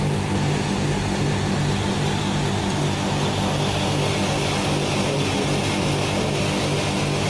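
Steady propeller hum with a hiss, like a small multirotor drone in flight.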